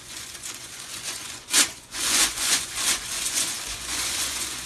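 Thin plastic bag crinkling and rustling in short, faint spells, starting with a sharp crackle about one and a half seconds in, as a cat noses and pushes its head into it.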